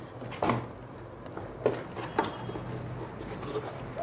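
Cardboard packaging being handled: a few short knocks and scrapes as an inner cardboard box is lifted and its flap pulled open.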